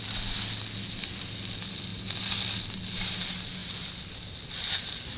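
Pike frying in butter in a cast-iron skillet on a canister camp stove: a steady sizzle that swells and eases in waves, with a low steady hum underneath.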